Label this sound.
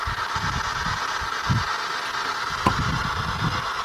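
camera handling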